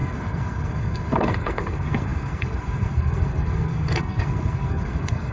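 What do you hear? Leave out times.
A few sharp clicks and knocks from cables, clamps and fittings being handled in a car's open engine bay.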